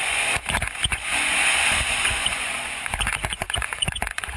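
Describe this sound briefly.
Off-road engine revving up and down over and over as the rider accelerates out of turns and along straights, under heavy wind buffeting and knocks from the bumpy track on a helmet-mounted camera's microphone.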